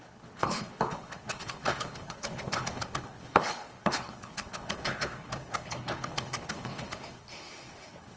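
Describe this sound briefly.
Chef's knife rough-chopping fresh coriander on a wooden chopping board: a quick, irregular run of knife taps against the wood, a few of them louder knocks.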